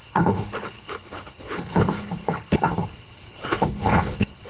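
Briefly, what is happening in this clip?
Car wheel and tyre being handled and fitted onto the hub's wheel studs.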